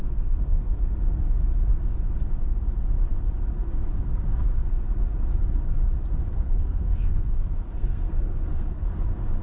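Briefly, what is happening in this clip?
Steady low rumble of a car driving slowly over a rough dirt road, heard from inside the cabin, with a few faint ticks.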